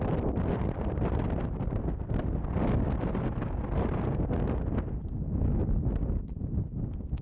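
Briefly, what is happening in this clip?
Hoofbeats of ridden horses walking on a stony dirt track, a steady irregular clopping, with wind noise on the microphone.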